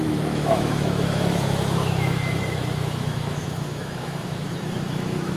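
Low hum of a distant motor engine running, a little louder in the first half, with a single sharp click about half a second in.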